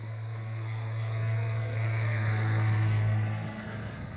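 Land Rover Freelander driving past through deep snow: a steady engine drone with a hiss of snow under the tyres, growing louder as it nears, loudest about three seconds in, then fading as it moves away.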